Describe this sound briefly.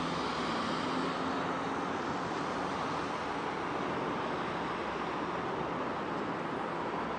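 Steady rushing noise of road traffic, an even hum that holds at the same level.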